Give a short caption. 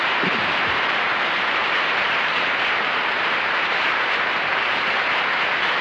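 Studio audience applauding steadily, loud and without a break.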